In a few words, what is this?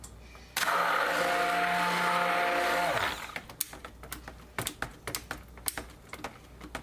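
stick blender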